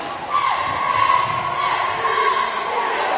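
Basketball being dribbled on a hardwood gym floor as players run up the court, with a long high squeal through the middle.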